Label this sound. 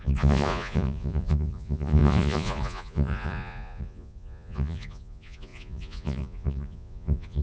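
water splashing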